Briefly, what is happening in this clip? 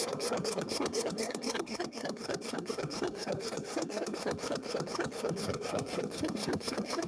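Small antique stationary gas engines running with a steady, rapid exhaust beat.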